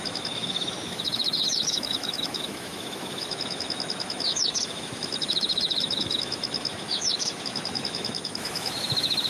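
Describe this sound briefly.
Countryside ambience.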